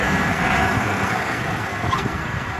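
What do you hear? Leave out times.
Diesel engines of a Massey Ferguson 385 tractor and a loaded truck running steadily.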